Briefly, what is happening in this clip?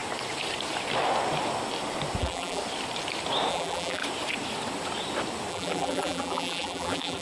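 Scattered light clicks, knocks and scuffs of tree-climbing gear (a climbing stick, rope and metal hardware against the bark) as a climber works his way up the trunk, over steady outdoor background noise.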